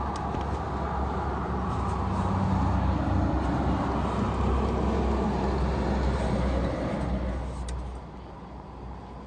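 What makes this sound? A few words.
plastic packet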